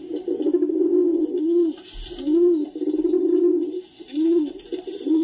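Pigeons cooing: a steady run of low coos broken by repeated rising-and-falling notes, with fainter high chirps of small birds behind them.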